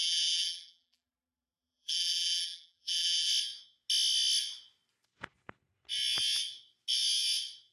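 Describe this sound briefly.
Fire alarm horn sounding in the temporal-three evacuation pattern: loud, high blasts in groups of three with a pause after each group. The alarm was set off from a manual pull station.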